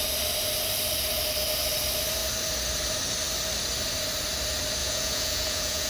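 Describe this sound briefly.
TIG welding arc running steadily on carbon steel pipe during the cap pass: a steady hiss with an even hum through it. The hiss changes character abruptly several times.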